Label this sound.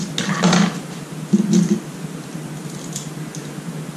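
RC truck handling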